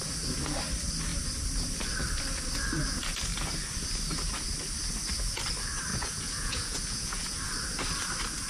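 Large fresh leaves rustling and crinkling as they are folded and pinned together with small twig slivers into a leaf plate, with a few sharp clicks, the loudest about 3.2 and 5.5 seconds in. A steady high insect hiss runs underneath.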